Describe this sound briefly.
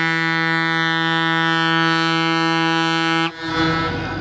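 A train horn sounds in steady blasts.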